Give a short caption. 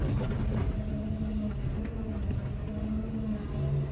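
Caterpillar 320E excavator's diesel engine and hydraulics running steadily under load while the bucket digs into soil, heard from the operator's cab.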